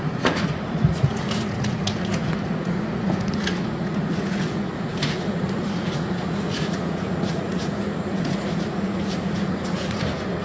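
Wood stove burning in a secondary combustion burn: irregular sharp crackles and ticks over a steady low hum.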